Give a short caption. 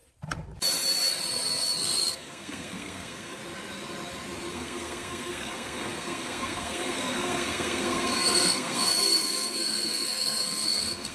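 Benchtop hollow-chisel mortiser running, its auger and square chisel cutting into a wooden board.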